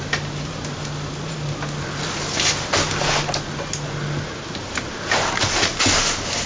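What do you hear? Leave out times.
Scattered light clicks and taps with soft scraping as a hand spreader works wet epoxy resin across a worktop.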